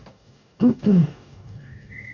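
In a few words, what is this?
bird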